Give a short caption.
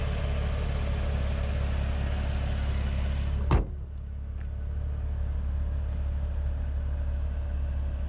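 Chevrolet Camaro's engine running at idle, a steady low hum with louder mechanical noise while the engine bay is exposed.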